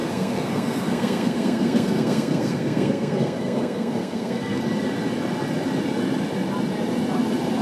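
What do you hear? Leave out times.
Electric locomotive-hauled Frecciabianca train passing at speed.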